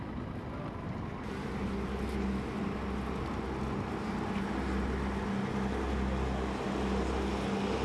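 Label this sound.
boat engine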